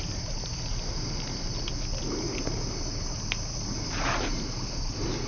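A night insect chorus: a steady, high-pitched cricket trill, faint, with a few soft clicks scattered through it and a brief soft noise about four seconds in.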